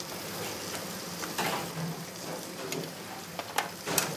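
Food sizzling as it fries in a pan, with a few sharp knocks and clinks over it.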